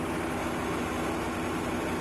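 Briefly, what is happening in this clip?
Mazak IVS-200 CNC vertical turret lathe running under power.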